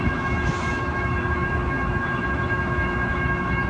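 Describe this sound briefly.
Steady mechanical hum: a low rumble under several constant whining tones that do not change.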